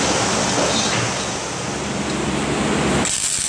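Steady mechanical rattling and clicking from the driveshaft turning in its press-welder fixture, then about three seconds in a short, loud burst of MIG welding arc as a tack weld goes onto the yoke, cutting off sharply.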